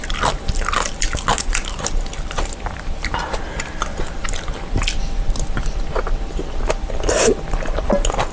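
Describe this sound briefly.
Metal spoon scraping and clinking against a stainless steel bowl as bibimbap is stirred and mixed, with close-miked chewing, in a quick run of short clicks and scrapes.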